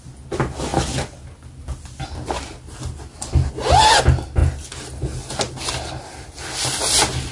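Handling noises as a stitching project and its chart are fetched: scattered light clicks, rubs and rustles, with a short rising sound about four seconds in.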